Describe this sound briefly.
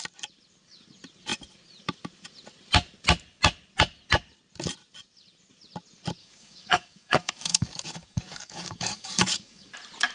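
Hammer blows on a chisel cutting a mortise hole into a green bamboo tube.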